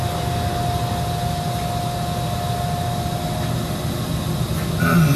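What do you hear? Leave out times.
Steady low machinery hum and rumble with a thin, steady whine above it, the background of a running machine shop.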